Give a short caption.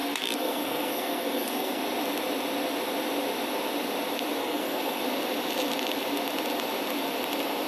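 TIG welding arc brazing a radiator tank with silicon bronze filler rod.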